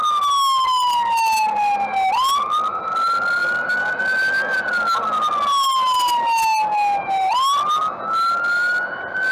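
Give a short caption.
Fire engine siren, very loud.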